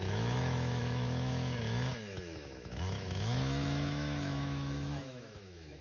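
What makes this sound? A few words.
chainsaw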